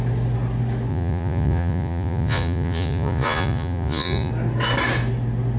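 Dishes clinking as washed bowls and a glass are set into a dish rack: four sharp knocks, the loudest about three and a half seconds in, over a steady low hum.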